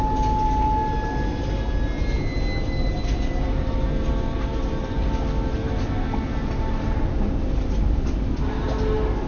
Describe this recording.
Sunday afternoon in Spring, under a group of trees at he banks of river Spree, gentle waves, sounds of the cement factory opposite, pedestrians, people on boats, (Sony PCM D50, DPA 4060)